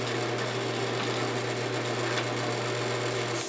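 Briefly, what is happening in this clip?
Drill press running with a steady, constant-pitched hum as a letter D drill bores a pre-ream hole in an aluminium soft jaw and is drawn back out.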